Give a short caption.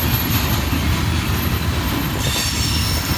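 Freight cars of a manifest train rolling steadily past, with a heavy rumble of steel wheels on rail and scattered clicks over rail joints. A thin, high wheel squeal runs over it.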